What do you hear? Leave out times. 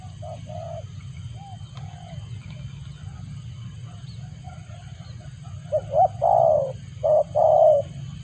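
Spotted doves (tekukur) cooing: short repeated cooing phrases in groups.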